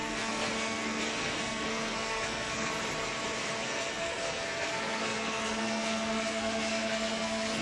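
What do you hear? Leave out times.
Horizontal hydraulic baler plant running steadily: a continuous mechanical hum with a few held tones that swell and fade over a constant hiss.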